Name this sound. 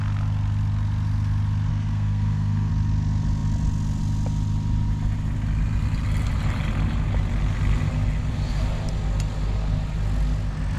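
aircraft engine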